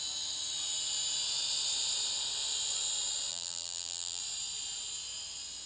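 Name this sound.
quadcopter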